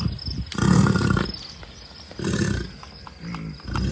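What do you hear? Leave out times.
American bison grunting over and over.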